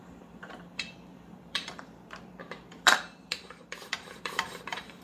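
Stainless steel rolling pin rolled back and forth over a slice of sandwich bread on a glass cutting board, with irregular light clicks and knocks of metal on glass, the loudest about two and a half seconds in.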